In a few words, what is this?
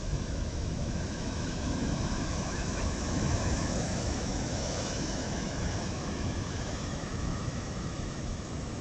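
ocean waves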